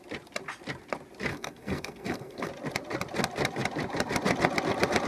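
Bernina Aurora 440 QE sewing machine stitching out a machine-embroidery design, with its embroidery module moving the hoop. The needle strokes start slowly, then speed up and grow louder as the machine gets going.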